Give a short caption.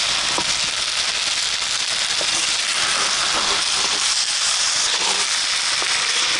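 Sardines and masala sizzling in hot oil in a black clay pot while a spatula stirs them.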